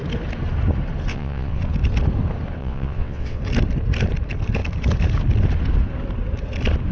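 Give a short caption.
Mountain bike riding along a trail, with wind buffeting the microphone in a steady low rumble and frequent sharp clicks and rattles from the bike jolting over bumps.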